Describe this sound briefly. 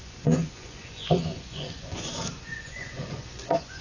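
Footsteps in dry grass.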